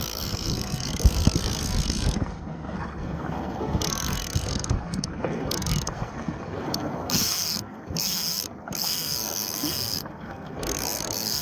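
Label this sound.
fishing reel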